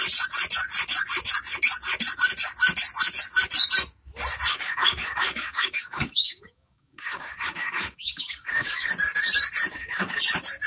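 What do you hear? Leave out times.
Small hand file rasping rapidly back and forth on the tip of a 2.5 mm stainless steel wire, shaping it for an eel hook. The strokes come in quick runs.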